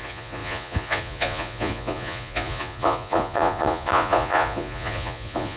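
Wooden spatula stirring a thick diced-potato and vegetable mixture in a steel kadai, with irregular scrapes and knocks against the pan, busiest through the middle.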